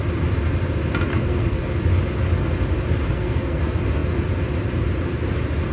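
Steady low rumble of background noise, with a couple of faint clicks about a second in.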